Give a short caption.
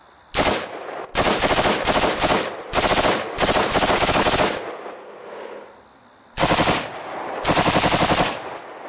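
Fully automatic rifle fire from an M16A2, a Czech vz-58 and a Polish AK-47.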